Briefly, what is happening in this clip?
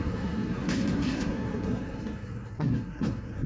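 A spatula knocking against a steel pot a few times, two knocks louder than the rest, amid the soft wet sound of mushrooms being stirred and turned in the pot.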